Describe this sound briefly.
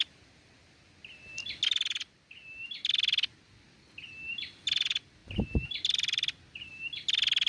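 A female prenjak calling over and over.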